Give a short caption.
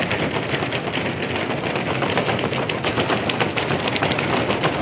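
Studio audience applauding.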